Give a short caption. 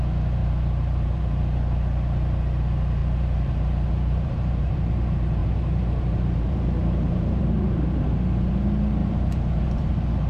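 An engine running steadily at a constant speed, a low, even drone that does not change.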